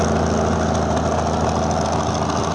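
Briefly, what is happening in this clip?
M47 Patton tank's Continental AV-1790 air-cooled V12 petrol engine running at idle on a stand shortly after a cold start, a loud, steady low rumble.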